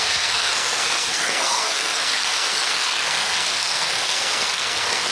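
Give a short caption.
Onboard sound of a camera wagon rolling along model railway track: a steady rushing wheel-and-rail noise with a constant hum underneath and a few faint clicks.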